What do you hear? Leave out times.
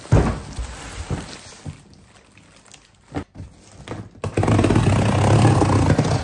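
Large cardboard shipping box being handled and opened: a few sharp knocks and thumps on the box.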